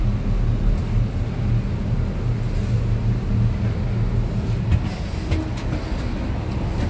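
Steady low hum and rumble of a moving cable car gondola, heard from inside the cabin, with a few faint ticks in the second half.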